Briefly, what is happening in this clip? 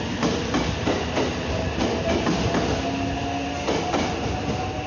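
A JR West 683 series 2000-subseries electric train pulling out and gathering speed. Its wheels click over the rail joints in a quickening rhythm, with a slowly rising whine from its traction motors.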